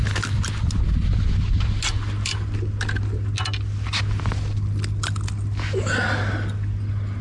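Irregular sharp clicks and taps, a few a second, from handling a freshly landed pollock and the hook and tackle, over a steady low hum, with a short rustle near the end.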